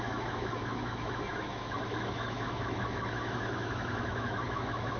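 Steady low machine hum with even fan-like noise, holding level throughout.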